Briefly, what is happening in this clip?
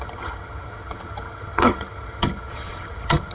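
A few sharp clicks from a computer mouse and keyboard.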